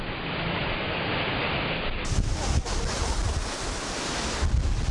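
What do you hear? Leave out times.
Rough Baltic Sea surf breaking on the shore and against wooden groynes, with strong wind buffeting the microphone in a steady low rumble.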